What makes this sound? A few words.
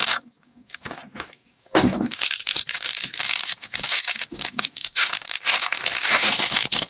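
packaging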